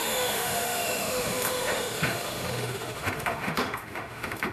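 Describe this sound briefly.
Vacuum cleaner motor winding down after being switched off.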